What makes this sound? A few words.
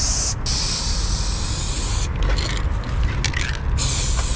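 spray can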